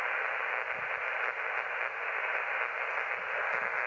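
Amateur HF transceiver receiving on 7.085 MHz lower sideband: a steady hiss of band noise with no voice on the frequency, the pause while a CQ call waits for a reply.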